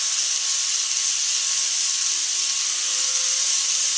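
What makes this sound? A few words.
model train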